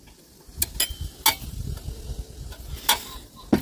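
A few short, sharp clicks and taps spread over a few seconds, the loudest near the end: a pointed stick working the small DIP switches and handling the plastic housing of a wind-turbine charge controller.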